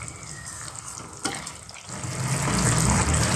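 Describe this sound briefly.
Tauco sauce in a non-stick wok coming to the boil, bubbling and sizzling while a silicone spatula stirs through it.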